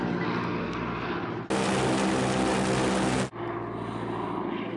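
A Ford Tri-Motor's three nine-cylinder Pratt & Whitney radial engines and propellers drone steadily as it flies past. In the middle a louder, hissier stretch of about two seconds starts and stops abruptly. The drone then fades a little.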